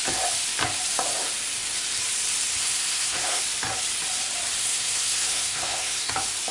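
Chopped onion-tomato masala sizzling in oil in a non-stick frying pan while it is stirred with a spatula, a steady frying hiss with a few uneven scrapes and taps of the spatula against the pan.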